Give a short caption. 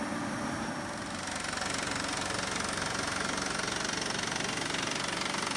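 Ingersoll Rand ECM-360 crawler rock drill's Cummins diesel engine running steadily.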